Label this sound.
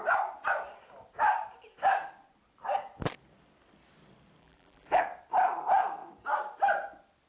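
dog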